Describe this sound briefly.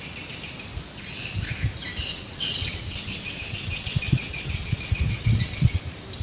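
Edible-nest swiftlet calls: rapid, high chirping and twittering, the lure call played at a swiftlet house to draw swiftlets in, with the birds circling it. A steady high hiss runs underneath.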